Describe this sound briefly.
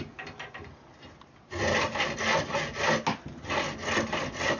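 Hacksaw cutting through a fiberglass rod, the core of a LARP sword, in fast back-and-forth strokes. The sawing comes in several runs broken by short pauses.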